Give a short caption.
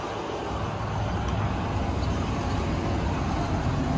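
Chevy Tahoe's V8 engine running at idle, heard close up in the open engine bay.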